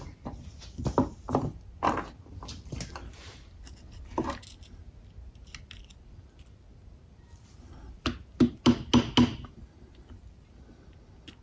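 Hand tools clicking and knocking on metal engine parts during clutch removal. Scattered light clicks give way, about eight seconds in, to a quick run of four sharp knocks.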